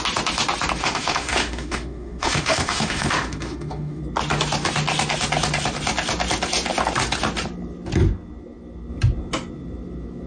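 A deck of tarot cards being shuffled by hand: three spells of rapid, dense card clicks with short pauses between them, then a single soft thump about eight seconds in, followed by a few stray clicks.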